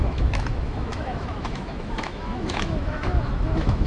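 Voices of passers-by talking over a low rumble of wind on the microphone, with footsteps on a wooden boardwalk about twice a second.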